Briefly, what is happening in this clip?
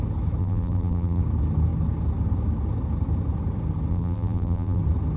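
Steady low rumble of heavy diesel mining machinery: a Komatsu PC1250 hydraulic excavator at work, with a bulldozer running close by.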